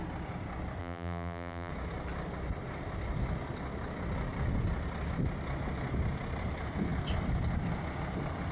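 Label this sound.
truck engine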